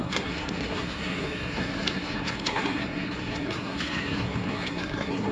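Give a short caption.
Steady wind on the microphone and lapping water, with several short bursts of splashing close by.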